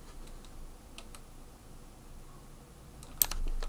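Soft clicks from a computer mouse and keyboard: a few faint ones, then a quick cluster of sharper clicks near the end.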